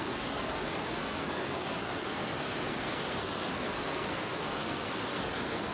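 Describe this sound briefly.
Steady rush of wind over an exterior roof-mounted camera's microphone, mixed with tyre and road noise from a car driving at steady speed.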